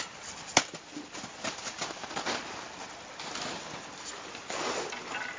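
Water sloshing and splashing around a person's legs as they wade through a shallow stream, with irregular knocks and clicks, the sharpest about a second in.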